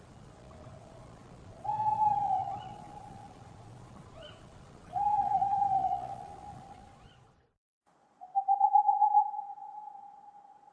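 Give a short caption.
Owl hooting: a faint hoot.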